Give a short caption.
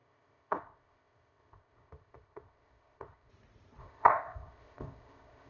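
Kitchen knife chopping potatoes on a cutting board.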